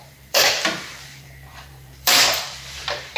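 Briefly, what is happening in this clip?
Irregular knocks, clicks and plastic clatter from a Husqvarna 445 II chainsaw being worked on at a wooden bench: a screwdriver turning the top cover screws and the plastic top cover being lifted off.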